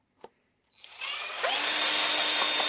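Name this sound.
cordless drill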